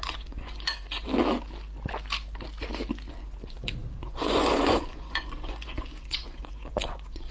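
A person eating noodles close to the microphone: wet chewing with many short crunchy bites, broken by three longer slurps of noodles, about a second in, around the middle, and loudest near the end.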